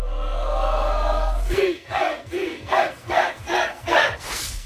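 Channel intro sting: a loud held chord over a deep bass tone for about two seconds, then chant-like crowd shouts at about three a second, stopping about half a second before the end.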